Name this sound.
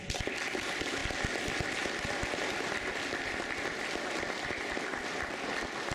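applause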